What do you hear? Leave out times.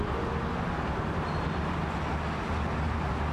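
Steady rumble of distant road traffic, with a few faint short tones over it.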